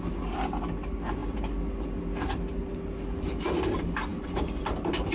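Plastic clicks and knocks of a front-load washing machine's control panel being handled and fitted back into place, in two short clusters about three and a half seconds in and near the end, over a low steady hum.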